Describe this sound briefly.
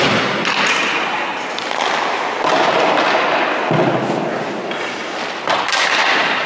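Hockey pucks and sticks on ice around a goaltender: irregular sharp thuds and cracks as pucks strike pads, net and boards, with skate blades scraping across the ice between them. Each hit rings on briefly in the echoing rink.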